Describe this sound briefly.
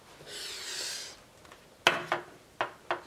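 Camera being handled up close.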